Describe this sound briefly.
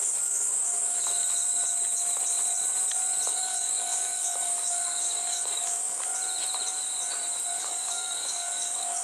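A steady, high-pitched chorus of night insects.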